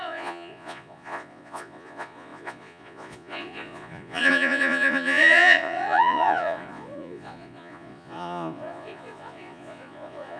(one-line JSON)
{"title": "Koyna Hostel, Vasant Kunj, and 6 Park, Jawaharlal Nehru University, New Delhi, Delhi, India - 12 Lohri Festival", "date": "2016-02-12 01:04:00", "description": "Recording of a Lohri festival at JNU University\nZoom H2n + Soundman OKM", "latitude": "28.54", "longitude": "77.16", "altitude": "258", "timezone": "Asia/Kolkata"}